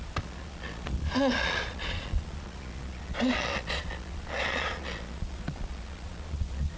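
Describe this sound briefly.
A woman breathing loudly through her open mouth.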